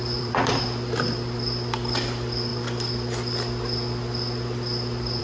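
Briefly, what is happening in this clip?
A few sharp plastic clicks.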